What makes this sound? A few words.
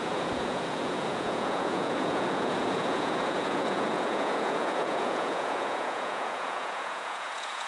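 ocean waves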